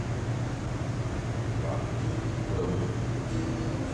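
Steady low hum and room noise, with faint murmured voices now and then.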